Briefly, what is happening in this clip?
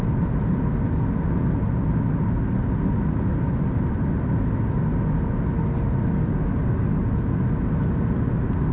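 Steady in-flight cabin noise of a Boeing 737 MAX 8: an even low rush of airflow and CFM LEAP-1B engine noise, with a faint steady hum over it.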